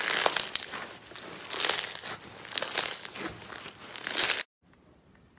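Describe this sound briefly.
Hands playing with slime. First come light clicks and taps of plastic carrot-shaped slime containers being handled and opened.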